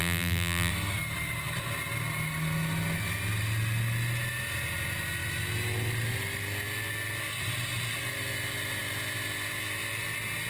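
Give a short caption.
1965 BTM Cheetah roadster's Chevrolet small-block V8 at racing speed, heard from the open cockpit. Its pitch climbs repeatedly through the gears and drops back on each shift and lift.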